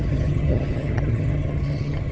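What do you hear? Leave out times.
Steady low wind buffeting on an action camera's microphone while riding a bike along a paved road, with a couple of faint ticks.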